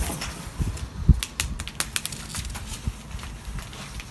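Plastic packing strapping being handled and wrapped around the body: a couple of soft thumps about a second in, then a run of quick, sharp clicks and crackles.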